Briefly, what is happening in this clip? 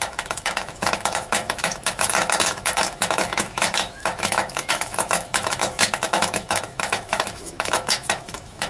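Rainwater falling from a rain gutter onto the ground: a dense, uneven patter of drips and small splashes.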